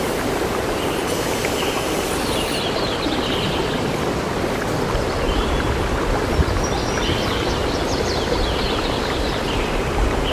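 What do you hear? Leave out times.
Steady rushing noise like a flowing stream.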